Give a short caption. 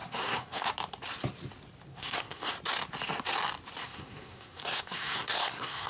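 Scissors cutting fringe strips into folded layers of tissue paper.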